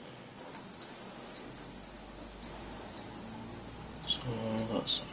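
Insulation resistance tester (Vici VC60B+) beeping at a steady high pitch during a 250 V insulation test of a variac: four beeps about a second and a half apart, each about half a second long.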